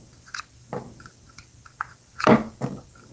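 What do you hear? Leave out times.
Scattered small clicks and rubbing as red rubber fins are slid out of a plastic Rycote cube mic flag frame and set down on a table.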